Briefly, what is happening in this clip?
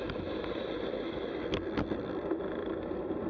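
Road bike riding, heard through the camera's microphone: a steady rumble of wind and road noise with frequent small knocks and rattles from bumps in the road, a few of them sharper.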